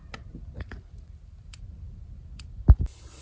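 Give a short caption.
Packets of cat treats and a cardboard box being handled and put away.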